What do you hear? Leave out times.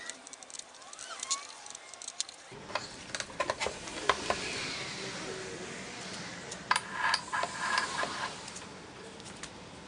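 Workshop handling noises: scattered clicks and taps of tools and metal engine parts being set down and worked.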